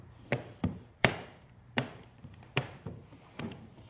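Sharp, separate clicks and taps, about six in four seconds with the loudest a little over a second in, from hard plastic window-tint tools knocking against the door glass and window seal as the film edge is worked down.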